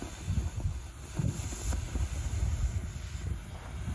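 World Class Fireworks 'Breathless' ground fountain spraying sparks with a steady hiss, with a couple of sharp pops about one and a half seconds in. Wind buffets the microphone.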